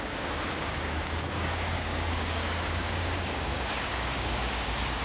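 Steady rain, heard as an even hiss, over a deep low rumble.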